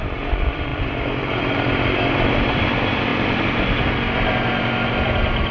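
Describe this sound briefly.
Electric radio-controlled helicopter (Align T-Rex 500E) in flight: a steady whir of the spinning rotor blades with the motor and gear whine.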